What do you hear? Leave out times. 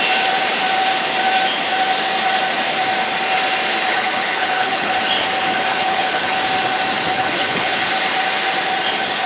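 Airbus A330 airliner under pushback by a tow tractor: a steady jet whine over a broad rushing noise, with faint evenly pulsing beeps.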